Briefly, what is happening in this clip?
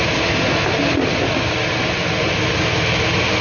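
Onions frying in a non-stick pan on a gas hob under a steady hum and hiss.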